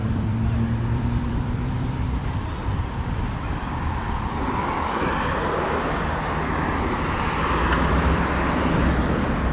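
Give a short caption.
Road traffic passing along a city avenue: several cars swell past and fade one after another.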